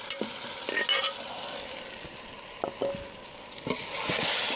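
Tomatoes, green chillies and ginger-garlic paste sizzling in ghee in a steel pot as raw chicken pieces are spooned in, with several sharp clinks of a metal spoon against the pot. The sizzle grows louder near the end.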